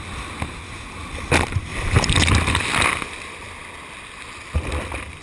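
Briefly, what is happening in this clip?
A kiteboard riding across the water: a steady rush of wind and water on the camera microphone.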